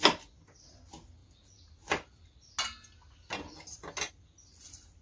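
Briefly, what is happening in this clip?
Cleaver striking a wooden chopping block as a lime is cut.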